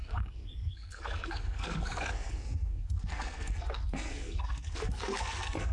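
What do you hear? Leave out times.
Water splashing and gurgling in irregular bursts as a hooked silver carp thrashes at the surface while it is being brought to the landing net, over a steady low rumble.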